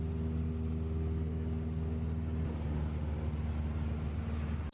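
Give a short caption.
Single-engine light aircraft's piston engine and propeller droning steadily in flight, heard from inside the cabin.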